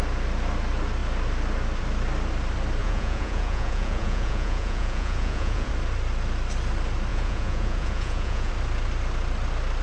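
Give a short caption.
Jeep 4x4 engines idling, a steady low hum.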